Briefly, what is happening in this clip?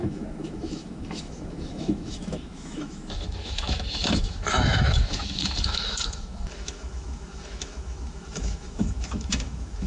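Hands handling electrical wiring and spade connectors at a boat's breaker switch panel: scattered small clicks and rustles.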